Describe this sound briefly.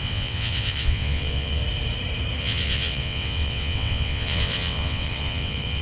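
Night insects: a steady high trilling of crickets.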